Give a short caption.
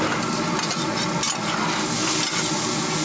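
A big batch of pork fried rice being stir-fried: a metal spatula scrapes and clanks against the pan over a steady sizzle.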